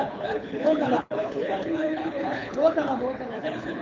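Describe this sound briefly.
Several people chattering, their voices overlapping.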